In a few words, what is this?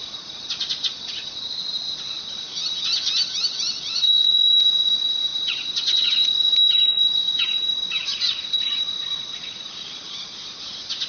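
bird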